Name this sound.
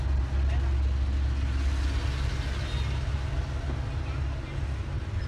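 road traffic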